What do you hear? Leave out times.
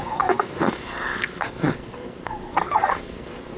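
Young baby making short coos and breathy little vocal sounds, a dozen or so brief noises with pauses between them.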